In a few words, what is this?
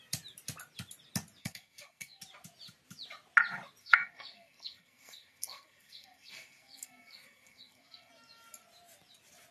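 chopping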